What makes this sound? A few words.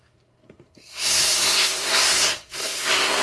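compressed air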